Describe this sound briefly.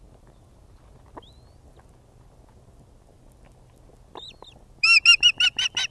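Ospreys calling at the nest.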